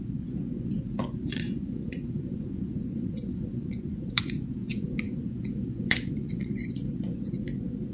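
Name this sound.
plastic toy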